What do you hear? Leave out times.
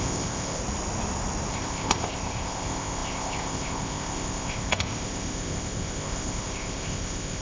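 Steady high-pitched chirring of insects, with a few short sharp clicks standing out over it.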